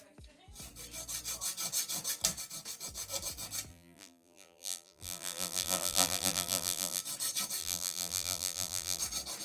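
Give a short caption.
Hand hacksaw cutting through a metal square tube clamped in a bench vise, in quick back-and-forth strokes.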